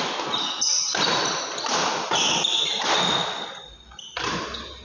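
Badminton rackets hitting a shuttlecock back and forth in a doubles rally, five sharp hits about a second apart, each echoing in a large hall.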